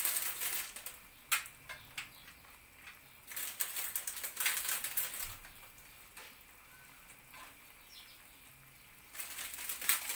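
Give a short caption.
Crinkling of a plastic rusk packet as the dry etimek rusks are pulled out and set into a glass baking dish.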